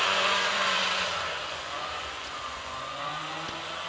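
1989 Arctic Cat Jag 340 snowmobile's two-stroke engine running under throttle as the sled rides away, fading. Its pitch drops about halfway through, then climbs again near the end.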